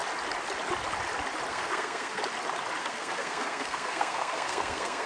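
Stream water running steadily, an even rush of flowing water.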